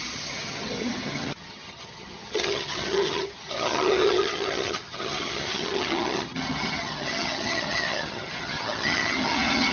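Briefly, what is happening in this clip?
Electric angle grinder with a sanding disc working the carved hardwood table, heard as a string of short clips that cut abruptly from one to the next. The grinding hiss changes in pitch as the disc bears on the wood.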